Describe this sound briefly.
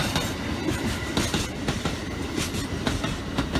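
Amtrak GE P42DC diesel locomotive's air horn sounding the grade-crossing signal as the train approaches.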